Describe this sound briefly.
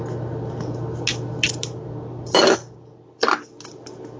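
Glass bowls, a metal serving tray and spoons clinking and knocking on a countertop as dishes are set down and ingredients added, over a low steady hum.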